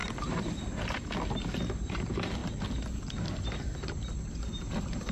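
Hands working a wet mesh fish trap to grab a snakehead fish inside it: irregular close clicks, knocks and rustles of net, wire hoop and plastic, several a second.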